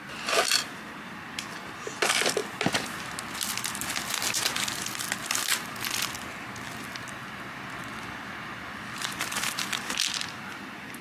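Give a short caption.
Gift items being handled and set down on a table by hand: plastic packaging crinkling and rustling, with sharp clicks and taps of plastic bottles and containers being put down.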